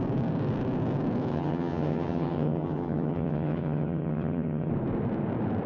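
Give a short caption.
Jet roar of an F-22 Raptor's twin Pratt & Whitney F119 turbofans as the fighter flies past, a loud steady roar.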